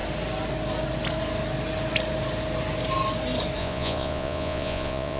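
Steady mechanical hum with a constant mid-pitched whine and low rumble. A few faint squirts from a plastic sauce squeeze bottle come through about halfway in.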